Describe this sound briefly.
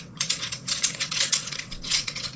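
Small plastic light stand and mount being twisted and screwed together by hand: a quick, irregular run of clicks and scrapes of plastic on plastic.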